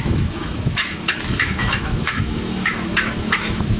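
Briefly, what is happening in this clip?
Metal spatula scraping and clanking against a wok while char koay teow is stir-fried.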